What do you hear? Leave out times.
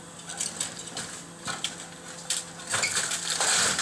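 An excavator demolishing a house.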